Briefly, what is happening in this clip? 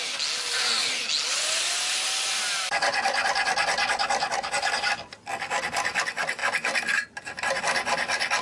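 Handheld angle grinder with a sanding disc on a backing pad, running against a steel knife blade.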